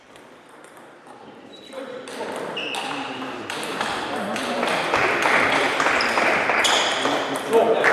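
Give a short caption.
Table tennis rallies: the celluloid ball clicking off bats and table.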